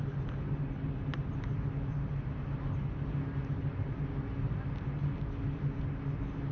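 Steady low cabin drone of an Airbus A380 taxiing after landing, heard from inside the passenger cabin, with a few faint ticks.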